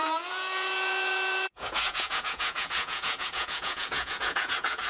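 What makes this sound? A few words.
router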